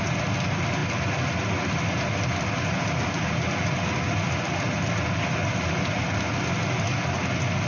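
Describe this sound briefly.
Sliced shallots sizzling in oil in a wok, a steady hiss.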